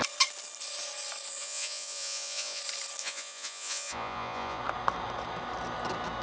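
Adhesive vinyl wrap film (Avery SW900 matte metallic green) being handled on a car door. It starts with a sharp crackling tear as the film lifts away, then crinkles and rubs with scattered small clicks as it is stretched and pressed down by hand.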